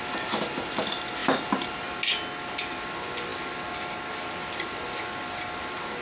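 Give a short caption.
Small metal parts and hand tools being handled: scattered clicks, taps and light metallic clatter.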